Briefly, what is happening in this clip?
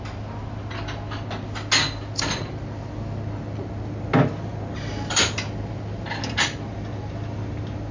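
Small coffee cups and dishes clinking and knocking as coffee is served, in irregular single clinks over a steady low hum.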